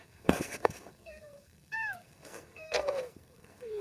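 A domestic cat meowing: about four short, high-pitched mews, the loudest and most drawn-out about halfway through and the last one falling in pitch. A soft handling thump comes about half a second in.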